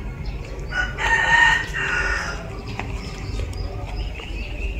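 A rooster crows once, about a second in, a pitched call of about a second and a half that breaks briefly in the middle.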